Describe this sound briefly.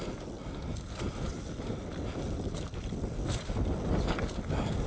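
Wind rushing over the action-camera microphone, mixed with tyre noise and the rattle of a Nukeproof Mega 275 enduro mountain bike descending a dirt trail at speed, with scattered knocks from the bike.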